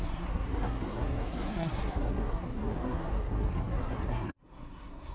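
Wind buffeting the microphone over the steady rumble and water rush of a sportfishing boat underway on a choppy sea. The sound cuts out suddenly about four and a half seconds in, then comes back quieter.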